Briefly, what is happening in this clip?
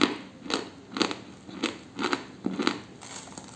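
A block of dry eating chalk being bitten and chewed close to the microphone.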